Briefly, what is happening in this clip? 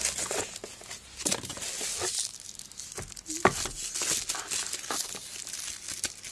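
Plastic packaging crinkling and rustling as hands handle a drive wrapped in a pink anti-static bubble-wrap bag, with scattered sharp clicks.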